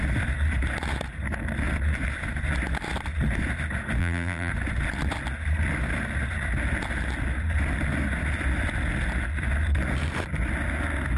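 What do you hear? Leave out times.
Rossignol skis hissing and scraping over snow on a fast downhill run, under a steady low rumble of wind on the camera microphone.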